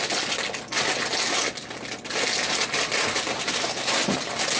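Crinkling and rustling as a cereal box is opened by hand: the plastic liner bag inside crackles while the cardboard top flaps are pulled apart, in uneven bursts.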